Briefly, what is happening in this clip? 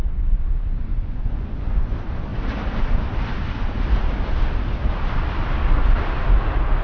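Airliner flying past.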